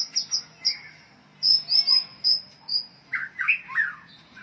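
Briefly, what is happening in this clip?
White-rumped shama (murai batu) singing.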